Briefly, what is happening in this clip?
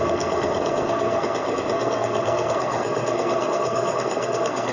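Sieg SX2P mini mill running with a fly cutter taking a facing pass across the metal frame part: a steady motor hum with the fast, even rhythm of the cutter's single tool striking the work.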